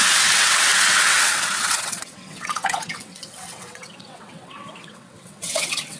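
Water poured into a steel bowl, a loud steady splashing for about two seconds, then quiet small splashes and clicks as soaked rice is scooped out of the water by hand and dropped into a metal pot, with a short splash about five and a half seconds in.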